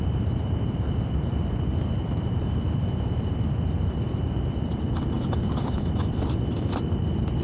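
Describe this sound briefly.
Portable gas canister stove burning steadily under a metal pot of water heating to steam, a constant rushing hiss.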